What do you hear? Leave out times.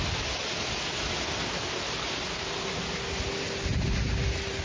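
Waterfall close by: water streaming down a rock face, a steady, even rush.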